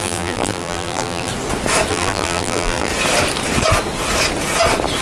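Front fork tubes of a Honda CBR1000F being worked down through their slackened yoke clamps: scattered metal clicks and knocks, then near the end short squeaks about a second apart as the tubes rub in the clamps.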